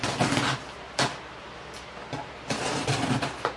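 Scissors cutting through packing tape on a cardboard shipping box: two stretches of rapid rasping as the blade rips along the tape, with a single sharp snap about a second in.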